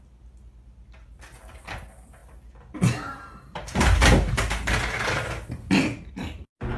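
A cat leaping into a large potted plant and tumbling down with it. A sudden thump comes about two and a half seconds in, then a second or two of loud rustling and bumping, and another thump about a second later.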